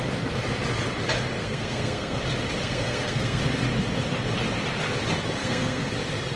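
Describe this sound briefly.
A freight train passing.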